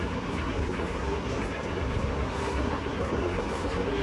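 Steady background noise with a low rumble underneath and no distinct events.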